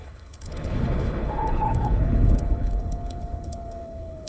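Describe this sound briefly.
Night-ambience animal howls.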